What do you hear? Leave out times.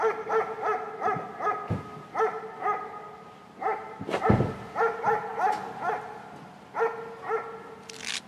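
A dog barking over and over in quick runs of short barks. Two low thumps come through.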